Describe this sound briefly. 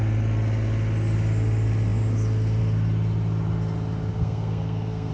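City street traffic noise: motor vehicles running, with a steady low engine-like hum under the general rumble.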